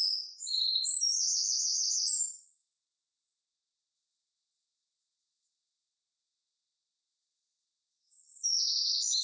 Sound effects > Natural elements and explosions
An edited recording of a European Wren. Edited using RX11.
Field, recording, birds, singing, chirping, wren